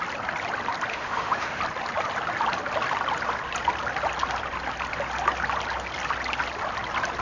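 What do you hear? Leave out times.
Birds chirping.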